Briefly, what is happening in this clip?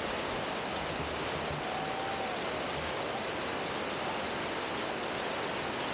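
Water pouring over the curved wall of a check dam and crashing onto the rocks at its foot, heard close up: a loud, steady rush.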